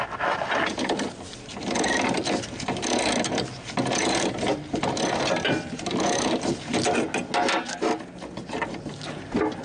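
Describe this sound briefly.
Metal clicking and clinking in quick irregular runs as the idler pulley, its bracket and mounting bolt are worked into place on a riding mower's cutting deck.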